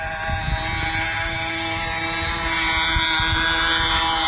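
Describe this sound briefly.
O.S. Max .50 two-stroke glow engine of a radio-controlled Extra 300S model plane in flight: a steady buzzing drone whose pitch slowly falls and rises several times as the plane flies its passes, over a low rumble.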